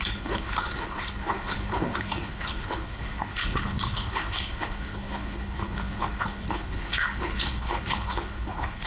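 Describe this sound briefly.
Close-miked chewing and biting of cooked octopus.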